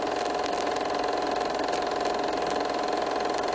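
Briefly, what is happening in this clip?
A steady droning hum made of several held tones.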